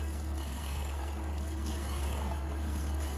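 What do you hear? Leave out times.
Benchtop belt/disc sander running with a steady low motor hum, while a steel jointer knife clamped in a wooden jig is ground against the belt; the grinding hiss swells and fades as the knife is slid back and forth. The knife is being reground to a 35-degree primary bevel.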